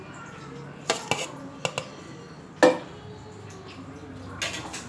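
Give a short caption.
A metal spoon knocking and scraping against cookware.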